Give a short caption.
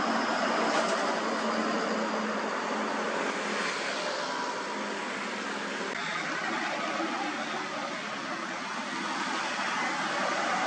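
Busy road traffic: container trucks, lorries and motorbikes passing close by, a steady mix of engine and tyre noise without any single standout event.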